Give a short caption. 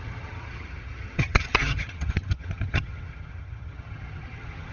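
Steady wind noise on a GoPro HERO3's microphone over the low rumble of a Honda DN-01 motorcycle's 680 cc V-twin riding along.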